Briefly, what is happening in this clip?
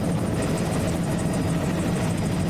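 Steady engine drone of the aircraft, heard from inside its cabin, holding an even pitch and level throughout.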